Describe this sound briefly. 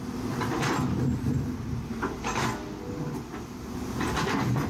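Caterpillar hydraulic excavator's diesel engine running under load as the bucket digs into soil.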